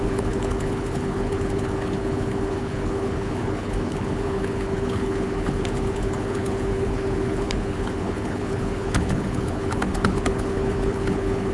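Steady background hum with a constant tone, over scattered light clicks of a computer keyboard and mouse, with a quick run of clicks about nine to ten and a half seconds in.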